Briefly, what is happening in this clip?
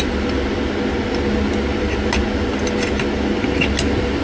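Small metallic clicks and ticks of a lock pick working the pins inside an IKON euro-profile lock cylinder, coming irregularly.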